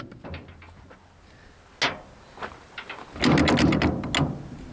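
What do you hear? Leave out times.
Irregular metal clicking and knocking as the universal joint on a brush hog's PTO driveshaft is worked back and forth by hand to free the yoke.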